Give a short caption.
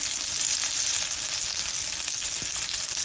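Wagyu beef steak sizzling in bubbling rendered fat in a preheated copper frying pan on medium heat, a steady hiss.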